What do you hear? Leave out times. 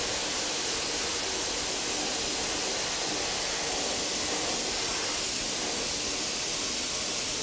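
Soda-blasting nozzle firing compressed air and soda media at a bare car body shell and its box sections: a steady, unbroken, bright hiss.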